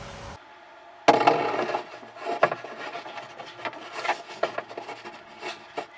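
Paintbrush scrubbing and dabbing epoxy resin into fibreglass cloth around the keel stem tube inside a model yacht's hollow plastic hull: a run of uneven scratchy rubbing strokes with sharp knocks, starting about half a second in.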